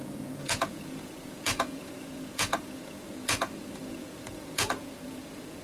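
Computer mouse clicking six times, about once a second, each click a sharp press-and-release double tick, over a faint steady hum.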